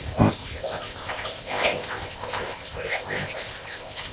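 Water splashing and trickling, with a slightly louder splash about half a second in and another near two seconds.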